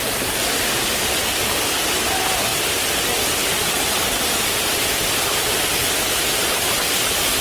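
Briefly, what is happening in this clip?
Waterfall rushing.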